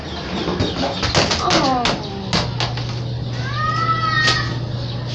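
A young girl's voice calling out in short sliding sounds, with three sharp taps about half a second apart early on, over a steady low hum.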